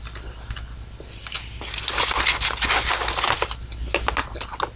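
Paper food wrapper crinkling as it is handled: quiet at first, then a dense run of crackles from about two to three and a half seconds in, followed by scattered rustles.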